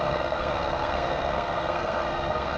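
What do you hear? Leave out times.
Small motorized-bicycle engine running steadily under way, holding one even pitch with no change in speed.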